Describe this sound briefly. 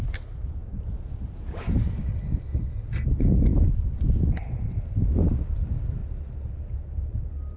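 Wind rumbling on the microphone, with knocks and handling noises from fishing gear.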